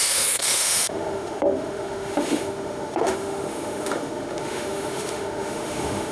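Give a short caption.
Cordless electric ratchet running in several short bursts, its motor whirring as it spins out the 10 and 12 mm bolts of an engine's timing chain cover; the tools are running slowly in the cold.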